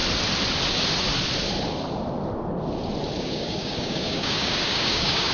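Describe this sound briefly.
Whitewater rapids rushing and splashing close around a kayak.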